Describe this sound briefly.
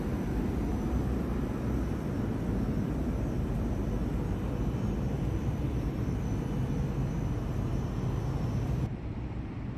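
Steady road-traffic noise with a deep rumble.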